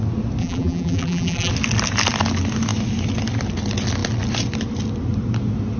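Plastic crinkling and crackling as a diamond painting canvas is handled, thickest about one and a half to two and a half seconds in, over a steady low hum.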